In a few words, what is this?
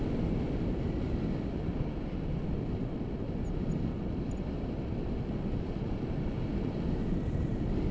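wind noise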